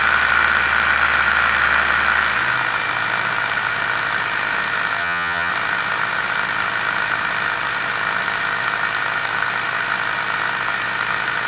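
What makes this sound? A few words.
aircraft engine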